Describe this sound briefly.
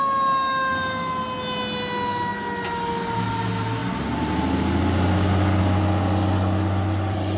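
Fire department ladder truck pulling out on an emergency call. First the diesel engine rumbles low.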